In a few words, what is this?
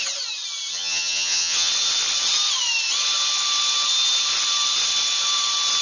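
cordless drill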